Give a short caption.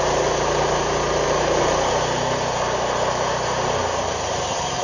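Portable bandsaw sawmill with a gas engine.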